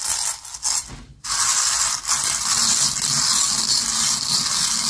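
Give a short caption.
Small hard-coated candies clicking and clattering on a plate.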